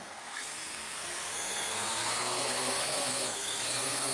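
Parrot AR.Drone quadcopter's four electric rotors spinning up from rest and lifting off: a high whine with a steady buzz that starts suddenly, rises in pitch and loudness, dips briefly about three and a half seconds in, then settles into a steady hover.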